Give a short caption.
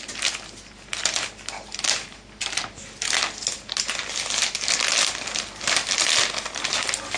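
Plastic courier mailer bag crinkling and rustling as it is slit open with a snap-off utility knife and handled, in irregular crackles.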